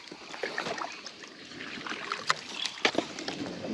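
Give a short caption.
Scattered light knocks and clicks from a fishing kayak and the gear handled in it, over faint water noise.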